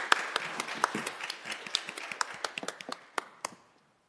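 A group of people applauding by hand, the clapping thinning out and stopping just before the end.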